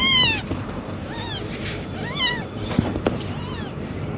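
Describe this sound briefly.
Very young kitten mewing over and over.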